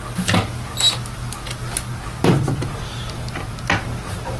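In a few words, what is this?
cordless drill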